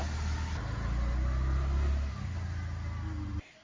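Auto-rickshaw engine running on the move, heard from inside the open cab as a heavy low rumble. The rumble shifts in pitch about a second in and again after two seconds, then cuts off suddenly near the end.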